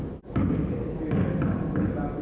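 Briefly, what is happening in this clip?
Spectators' voices calling out in a gym, with a basketball bouncing on the hardwood court.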